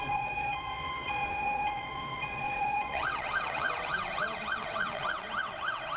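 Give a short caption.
Fire engine siren on an emergency run, switching modes.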